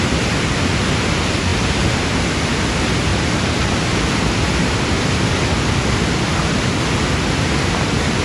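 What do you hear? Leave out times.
Whitewater rapids of a steep, rocky creek rushing over boulders: a steady, loud roar of water.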